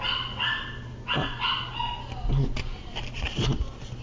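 A pet dog whining in high, drawn-out notes over the first couple of seconds, followed by a few short sharp sounds.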